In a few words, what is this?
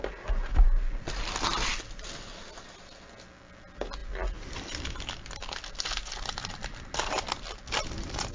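card pack wrapper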